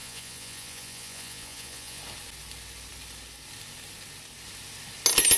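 Vegetables sautéing in butter in a frying pan, sizzling steadily just after the burner has been turned off. Near the end comes a quick run of loud knocks in the pan.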